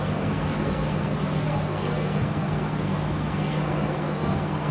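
Steady low mechanical hum with a constant low tone, over faint room noise.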